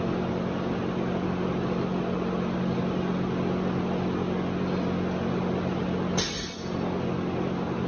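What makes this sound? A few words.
barbell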